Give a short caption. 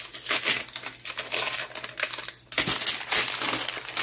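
Small clear plastic zip-top bags of beads crinkling and rustling as they are picked up and handled, with light irregular clicks of the beads shifting inside.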